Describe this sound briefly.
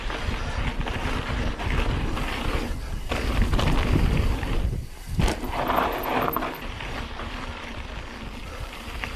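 Mountain bike riding fast down a dirt and gravel trail: wind buffeting the camera microphone over the rumble of tyres on loose dirt, with short rattles and knocks from the bike over bumps.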